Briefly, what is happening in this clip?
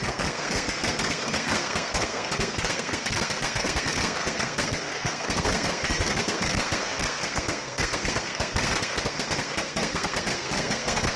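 A 1000-round 5 Star sawa, a long belt of linked firecrackers, going off in a continuous rapid chain of sharp bangs.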